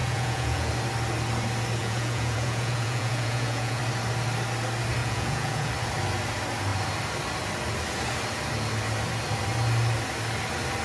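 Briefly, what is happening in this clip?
Steady machinery noise of a running fruit-juice pasteuriser line: pumps and motors humming low under an even hiss.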